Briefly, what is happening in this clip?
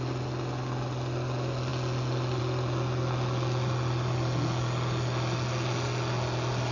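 IHC 1455's six-cylinder turbo diesel running flat out under full load as the tractor drags a tractor-pulling sled, its engine note holding steady and loud.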